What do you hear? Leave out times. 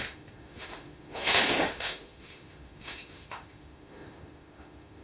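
A man breathing out hard in short hissing exhales as he swings a kettlebell.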